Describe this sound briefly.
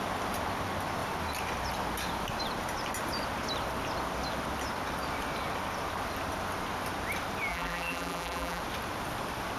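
Scattered small clicks and clinks from a puppy eating out of a metal food bowl, over a steady outdoor hiss with a few faint bird chirps.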